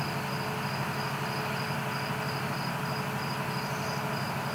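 A cricket chirping steadily, a high note pulsing about five times a second, over a low steady hum.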